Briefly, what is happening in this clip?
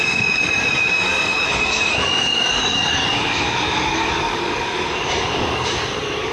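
An R160A subway train pulling out and accelerating away.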